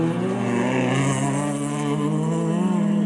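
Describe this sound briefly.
Rallycross cars' engines racing at high revs on a dirt track, the engine note climbing steadily in pitch as the cars accelerate.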